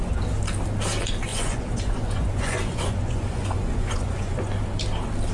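Wet eating sounds: lip smacks, chewing and the squish of sticky, sauce-covered braised pork being torn apart by gloved hands, in short irregular clicks. A steady low hum runs underneath.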